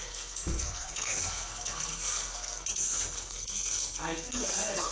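Metal spatula stirring chicken in thick curry in a metal kadai, scraping and knocking against the pan with scattered sharp clicks, while the gravy sizzles steadily as it fries.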